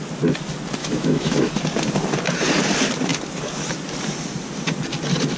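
Scattered light knocks, scrapes and rustles of a foam beehive roof being handled and set back on the hive, with shuffling steps on snowy ground.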